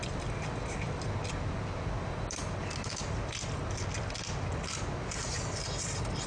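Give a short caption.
A mouth chewing stir-fried chicken sundae close to the microphone.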